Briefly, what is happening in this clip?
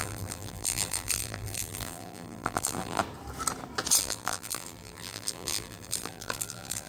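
Irregular metallic clicks and clinks as a round chainsaw file is fitted into a metal chain-sharpening guide.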